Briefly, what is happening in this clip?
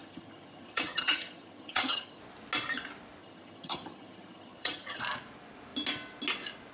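Metal spoon and fork clinking and scraping against a plate, in many irregular sharp clicks with short pauses between. A few strikes ring briefly.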